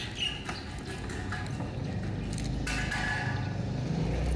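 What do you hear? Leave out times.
Birds chirping.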